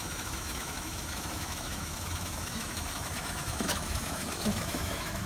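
Steady low hum and hiss of background noise, with a few faint clicks.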